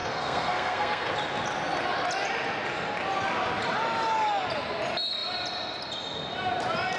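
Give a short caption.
Basketball game play in an echoing gym: a basketball bouncing on a hardwood court, sneakers squeaking, and players and spectators calling out.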